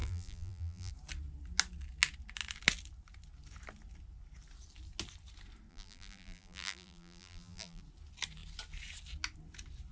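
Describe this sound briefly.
Irregular small clicks, taps and crinkly scraping as gloved hands handle an opened iPhone 12 Pro, lifting its display away from the frame.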